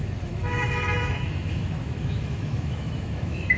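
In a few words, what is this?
car horn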